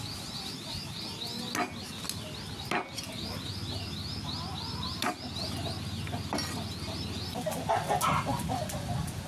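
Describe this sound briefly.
A cleaver chops raw chicken into pieces on a wooden chopping block.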